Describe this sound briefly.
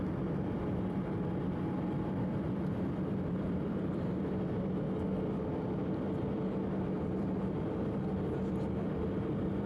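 Airbus A319 cabin noise from a window seat over the wing on approach: the steady rush of the jet engines and airflow.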